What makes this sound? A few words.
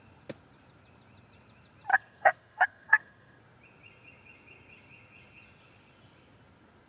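turkey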